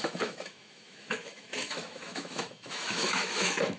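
Cardboard box and packaging being handled and rummaged through: a string of small irregular clicks, taps and scrapes, loudest near the end.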